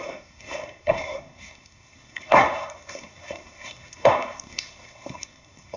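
Hands mixing and gathering a soft butter-and-flour dough in a mixing bowl: irregular squishing with a few sharp knocks, the loudest about two and a half and four seconds in.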